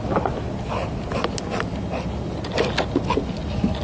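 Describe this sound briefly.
A dog's paws on dry grass: scattered, irregular light taps and crunches over a low steady background.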